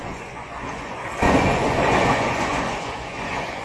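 Express train of LHB passenger coaches passing a platform at speed: a steady rush of wheels on rails and moving air. It jumps suddenly louder about one and a half seconds in, then eases off gradually.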